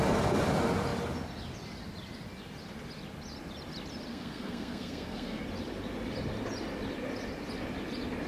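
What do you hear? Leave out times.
Tatra KT8D5 articulated tram pulling away and passing close by: its traction motors whine in several tones that rise steadily in pitch as it accelerates, growing louder until the tram is alongside.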